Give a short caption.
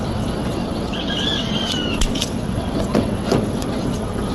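Hand tools working galvanized corrugated roofing sheet: irregular metal clicks, clinks and scrapes as pliers grip and bend the cut metal. A few short bird chirps sound faintly in the background.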